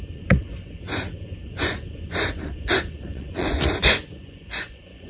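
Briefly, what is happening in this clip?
A person's allergy sneeze build-up.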